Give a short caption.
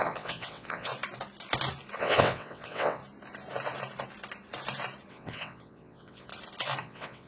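A knife and hands working at a hardened block of sponge-like foam: irregular scraping, crunching and clicking.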